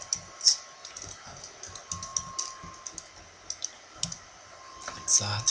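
Computer keyboard typing, with keystrokes clicking at an irregular pace. A man's voice starts talking near the end.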